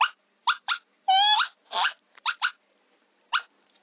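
A girl's voice giving a string of short, very high-pitched yips in imitation of a puppy going "woof woof", with one longer rising yelp in the middle and a giggle.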